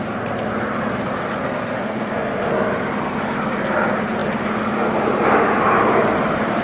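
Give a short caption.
Diesel engines of a 166-foot crab fishing vessel running at slow speed, heard as a steady low hum made of two held tones.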